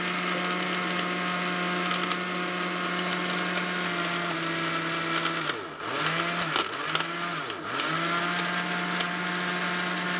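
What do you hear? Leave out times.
Orange-brand 1000-watt copper-wound mixer grinder running at full speed, grinding dry turmeric to powder in its small stainless steel jar, a steady motor hum.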